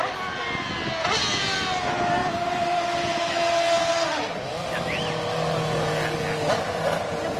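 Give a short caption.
Lotus Renault R31 Formula One car's V8 engine at high revs, the pitch stepping with each gear change.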